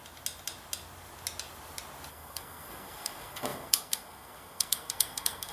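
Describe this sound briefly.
Irregular small metal clicks and taps, about a dozen, as a long metal line is worked down into its loose-fitting hole on a Ford 800 tractor.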